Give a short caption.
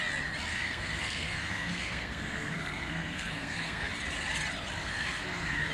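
A black-headed gull colony calling: a dense chorus of many overlapping calls, steady in level.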